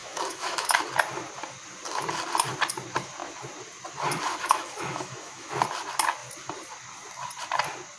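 Kitchen knife finely chopping urad bean leaves on a metal tray: irregular light taps and clicks as the blade strikes the tray.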